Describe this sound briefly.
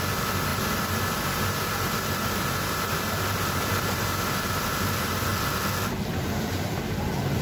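Brother twin-needle lockstitch sewing machine stitching a shirt collar band. It runs in a couple of short bursts.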